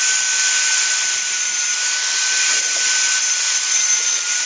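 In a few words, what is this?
angle grinder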